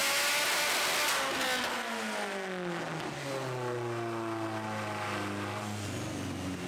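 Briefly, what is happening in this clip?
Turbocharged Honda K24 four-cylinder engine in a Nissan Silvia S15 running hard on a chassis dyno.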